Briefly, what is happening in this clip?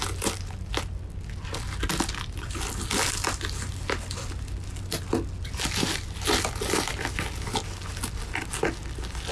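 Plastic stretch wrap and bubble wrap crinkling and tearing as scissors cut through them, in irregular short crackles and snips.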